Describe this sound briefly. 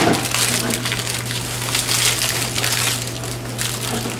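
Boxer puppies scuffling over a toy on a tile floor: a busy run of claw clicks, scratches and chewing scuffs.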